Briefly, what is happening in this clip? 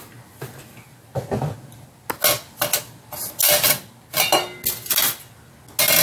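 Hands handling and rubbing boiled chicken pieces on a metal tray: a string of short scraping and rustling noises, about nine in all.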